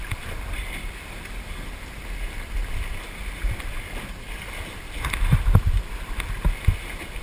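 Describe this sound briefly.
Water washing along the hull of a small El Toro sailing dinghy under sail, with wind gusting on the microphone.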